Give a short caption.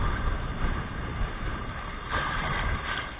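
Wind buffeting the microphone of a body-worn action camera, an uneven low rumble, over the wash of small surf waves on a shallow beach.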